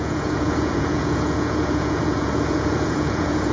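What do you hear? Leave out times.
Fire engine's diesel engine idling: a steady rumble.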